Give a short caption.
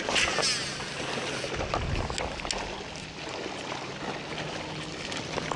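Handling noises on a bass boat's front deck over a steady background of wind and water.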